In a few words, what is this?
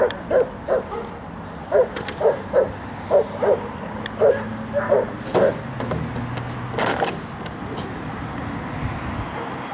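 dog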